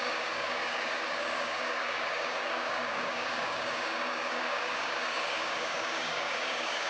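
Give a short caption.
Jet airliner engines: a Boeing 787-8 at takeoff thrust rolling down the runway and climbing away, with a Boeing 737-800's engines running at taxi power close by. A loud, steady jet roar.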